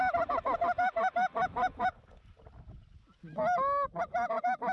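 Canada goose call blown close by in fast runs of clucks, about six honks a second, in two runs with a pause between; the second run opens with one longer, drawn-out honk. It is hunters calling to a flock of geese flying toward the decoys.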